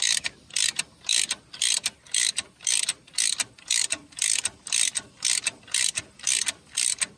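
Hand socket ratchet clicking in short even bursts, about two and a half a second, as its handle is swung back and forth to run a sealer-coated exhaust manifold stud into the cylinder head.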